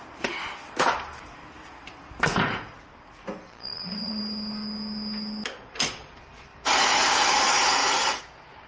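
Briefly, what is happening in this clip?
Tyre changer at work.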